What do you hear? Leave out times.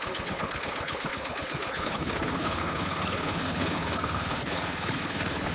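16 hp Kohler Command engine of a 1997 Simplicity Coronet riding mower running just after a cold start.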